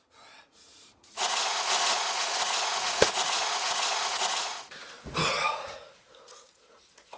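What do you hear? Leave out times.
Scattered sharp knocks and clicks.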